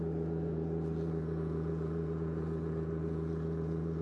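Turbocharged John Deere 1025R subcompact tractor's three-cylinder diesel running at a steady speed under load while it pushes snow with a front blade.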